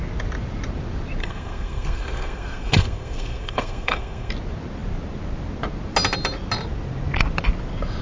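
Freestyle scooter rolling over skatepark concrete, then a fall: the rider and scooter hit the ground with sharp knocks about two and a half and three and a half seconds in. Metal clinks and clattering from the scooter follow, with another hard knock near the end.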